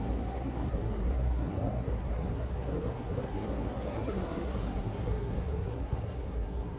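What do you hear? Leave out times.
SEPTA Regional Rail electric commuter train running past the platform.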